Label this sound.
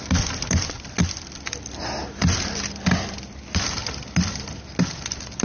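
stone axe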